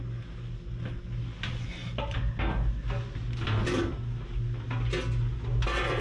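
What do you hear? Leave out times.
A steady low hum inside the submarine's cramped steel compartments, with scattered knocks, clanks and footsteps as someone walks through.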